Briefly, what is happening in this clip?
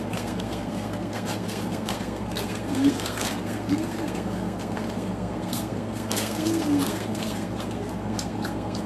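Chips being chewed and crunched, with the crinkle of a snack bag, as two people eat as fast as they can.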